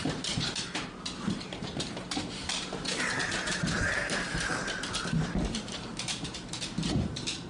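Small dog playing over a person lying on a hard wooden floor: scuffling with its claws clicking on the boards, and one long high whine in the middle.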